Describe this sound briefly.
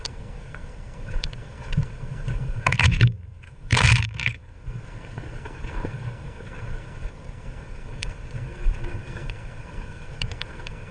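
Dirt bike ridden along a rough forest trail, heard muffled through the camera's housing: a steady faint engine whine under frequent clicks and rattles from the bumps.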